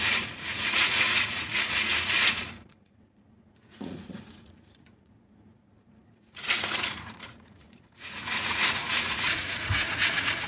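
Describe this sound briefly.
Dry broken leaves rubbed and shaken in a metal mesh sieve over a plastic tub, a dry crackling rustle.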